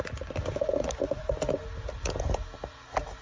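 Handling noise from the phone that is recording: irregular knocks, taps and rubbing close to its microphone, over a low rumble.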